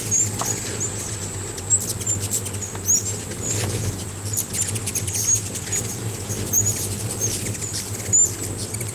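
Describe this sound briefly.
A crowd of hummingbirds feeding and squabbling: a constant stream of short, high chips and twitters over the low buzz of their wings, with quick whirs as birds dart close past.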